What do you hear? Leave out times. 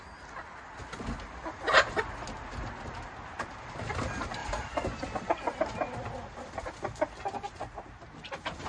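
Chickens and guinea fowl clucking and calling in scattered bursts.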